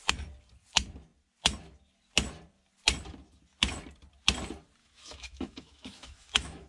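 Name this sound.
hammer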